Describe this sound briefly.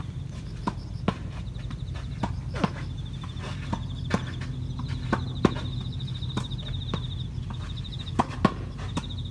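Outdoor ambience: insects trilling high-pitched in repeated bursts over a steady low rumble.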